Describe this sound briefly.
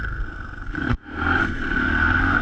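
Honda XR200 dirt bike's single-cylinder four-stroke engine running under way, its revs rising and falling as the rider works the throttle and gears.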